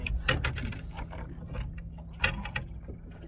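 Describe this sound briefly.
Scattered metallic clicks, rattles and knocks of fishing tackle being handled at a boat's rail.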